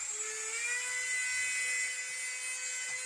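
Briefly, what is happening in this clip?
A few knocks.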